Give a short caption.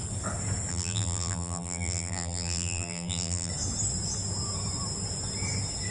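Forest ambience: a steady high-pitched insect drone with a thinner steady tone just below it, and many short bird chirps and calls scattered throughout.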